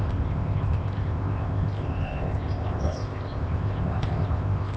Young cormorants calls, located on a small island on the northen lake. Planes, pedestrians. Distant metro construction site noise.
Cris de jeunes cormorans. Un avion. Des passants. Bruit lointain du chantier du métro de Copenhague.
10 June 2017, 11:16